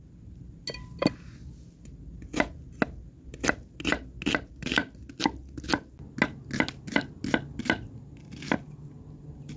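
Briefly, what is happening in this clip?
Kitchen knife chopping onions on a wooden cutting board.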